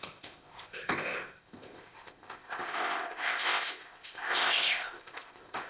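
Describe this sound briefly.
Clattering handling noise: a string of light clicks and knocks.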